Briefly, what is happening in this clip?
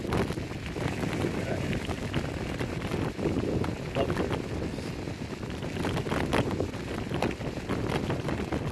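Kick scooter tyres rolling fast over a wet gravel road: a steady rumble full of small crackles from stones under the wheels, with wind buffeting the microphone.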